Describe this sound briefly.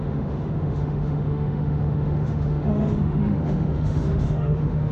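Car cabin noise while driving on a wet road: steady tyre and engine noise.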